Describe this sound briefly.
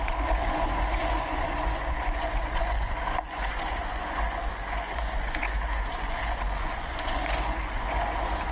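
Ride noise from a moving bicycle: steady wind rumble on the microphone with tyres rolling over the path and a few sharp knocks from bumps. Rushing river water alongside blends in.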